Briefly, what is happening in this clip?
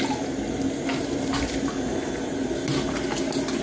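Rice being washed by hand in a basin of water: water sloshing and splashing as the grains are worked and scooped out with a plate.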